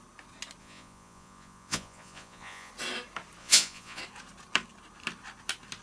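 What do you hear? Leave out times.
Scattered clicks, taps and short scrapes of plastic opening cards working under the glass back cover of a Samsung Galaxy S6 to pry it off. A faint steady hum lies underneath.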